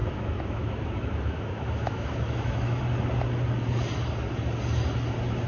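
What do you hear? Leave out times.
Car cabin noise while driving: a steady low engine and road rumble with tyre and wind hiss.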